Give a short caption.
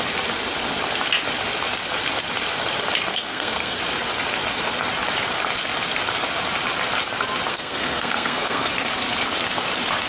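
Wheat-flour pakoras deep-frying in hot oil in a pan: a steady sizzle with scattered sharp clicks and pops.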